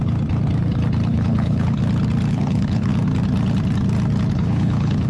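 Off-road competition vehicle's engine idling steadily, with no change in revs.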